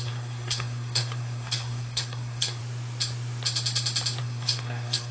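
Clicks of the handheld controller as a channel list is scrolled: single clicks about twice a second, with a quick run of rapid clicks a little past the middle. A steady low hum sits underneath.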